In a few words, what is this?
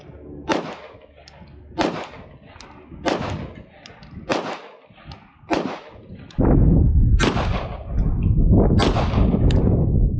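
pistol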